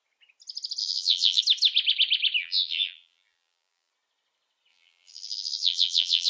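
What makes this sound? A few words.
songbird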